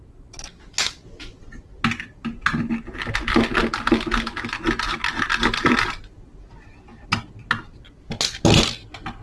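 Clicks and light clatter from circuit boards and a plastic battery-pack housing being handled, with a stretch of rapid small clicks and rustling in the middle and a louder pair of clicks near the end.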